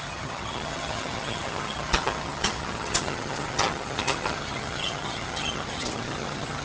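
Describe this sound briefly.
Steady road traffic noise from vehicles on the road beside the walkway.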